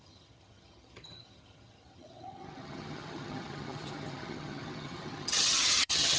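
Magur catfish pieces going into hot mustard oil in a kadai: a loud burst of fierce sizzling and spattering about five and a half seconds in, settling to a steady sizzle under a steel lid near the end.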